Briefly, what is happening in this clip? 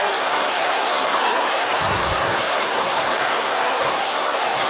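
Steady rushing of flowing water, even throughout.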